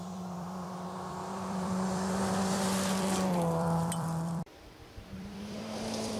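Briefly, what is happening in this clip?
Rally cars driven flat out on gravel roads, their engines at high revs. The engine note drops and climbs again and again as the cars shift gear, lift off and accelerate through corners. The sound changes abruptly several times as one clip of a car cuts to the next.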